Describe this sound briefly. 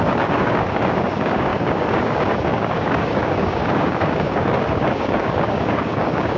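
Steady rush of wind buffeting the microphone, mixed with the running noise of a passenger train travelling at speed.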